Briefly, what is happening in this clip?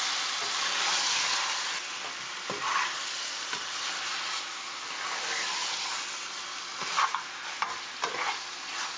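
Raw lamb cubes sizzling in hot oil in a pressure cooker pot as a metal spoon stirs them, with the spoon now and then scraping and clicking against the pot.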